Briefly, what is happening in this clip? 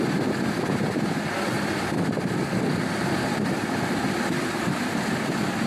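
Water taxi's motorboat engine running steadily under a rush of water.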